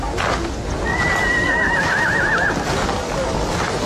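Horse whinnying faintly in the distance: one high call starting about a second in, held and then quavering at its end, with a faint knock shortly before.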